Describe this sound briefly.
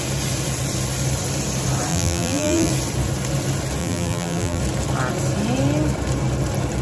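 Kitchen extractor hood fan running steadily, a constant rushing noise with a low hum.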